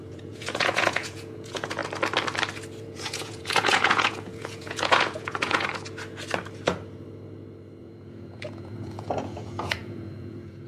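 Plastic film wrapping of a ready-meal tray crinkling as hands handle it, in irregular bursts for the first seven seconds or so, then a few fainter rustles near the end. A steady low hum runs underneath.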